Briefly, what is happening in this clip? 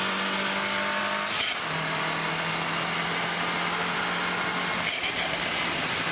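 MINI Cooper S's turbocharged four-cylinder engine pulling hard on a race track. Its pitch climbs steadily through each gear and drops abruptly at each gear change, several times, over steady road and wind noise.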